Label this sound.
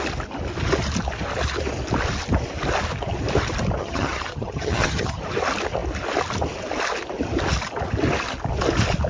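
wading footsteps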